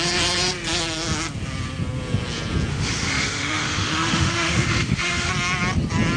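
Single-cylinder two-stroke engine of a 1976 Honda CR125M Elsinore motocross bike buzzing as it is ridden, its pitch rising and falling and dropping back several times as the rider works the throttle and gears.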